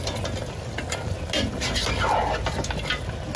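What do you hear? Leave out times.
Metal ladle stirring chicken pieces in a stainless steel pot, sharp clanks and scrapes against the pot in several small clusters, over a steady sizzle as the chicken sears.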